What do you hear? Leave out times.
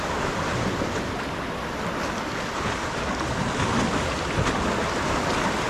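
Sea kayak paddling on a gentle swell: paddle blades dipping and splashing, water lapping around the hull, with wind on the microphone.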